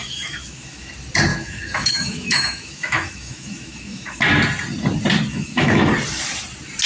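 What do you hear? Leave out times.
Irregular clicks, knocks and metallic clatter of hands and a tool working at the steel back panel of a front-load washing machine, taking out its transit bolts.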